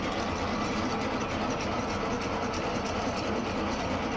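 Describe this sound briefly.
Semi-trailer landing gear being hand-cranked, its crank gearbox rattling steadily and evenly over a low hum.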